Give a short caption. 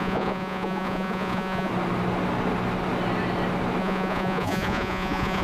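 Running sound recorded aboard a JR East 211 series electric train of the external-fan traction motor type: a steady low hum over a wash of running noise.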